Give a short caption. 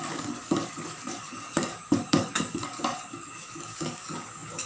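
Wire balloon whisk beating a runny cream filling in a stainless steel bowl: its wires click and scrape against the metal in quick, irregular strokes.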